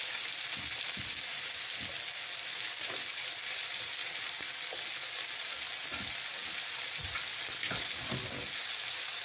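Oil sizzling steadily in a non-stick frying pan as freshly added chopped onion fries among chicken liver, gizzard and sliced chilli. One sharp tap comes about seven and a half seconds in.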